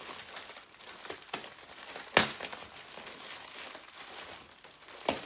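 Plastic packaging crinkling and rustling as hands pull apart a black plastic mailer bag and bubble wrap, with a few sharp crackles. The loudest crackle comes about two seconds in.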